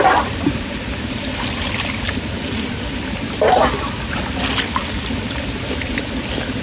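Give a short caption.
Forest stream rushing steadily.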